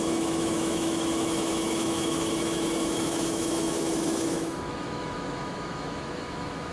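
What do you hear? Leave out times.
Electric railway running noise: a steady hum with one strong tone and a high hiss as a double-deck regional train pulls away.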